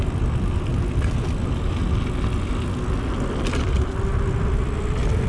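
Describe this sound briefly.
Wind buffeting the microphone of a camera on a moving mountain bike, with a steady hum that slowly rises and falls in pitch and dips lowest late on.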